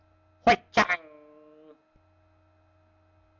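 Steady electrical mains hum with a low buzz under it. About half a second in, a person's voice gives two short loud syllables, the second trailing into a held tone that stops about one and a half seconds in.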